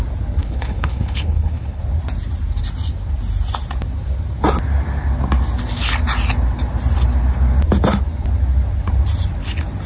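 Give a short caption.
Small sheet of origami paper being folded and creased by hand: irregular crisp crackles, rustles and pressing sounds as the folds are made and run down with the fingers, over a steady low hum.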